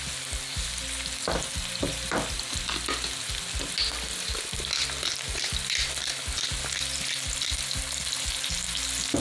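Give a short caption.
Olive oil sizzling steadily in a non-stick frying pan as garlic, chili and broad beans fry, with a wooden spatula scraping and tapping against the pan again and again, in bunches.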